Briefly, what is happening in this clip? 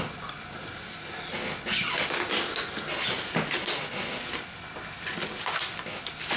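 A disposable glove being pulled on: scattered rustling and light clicks.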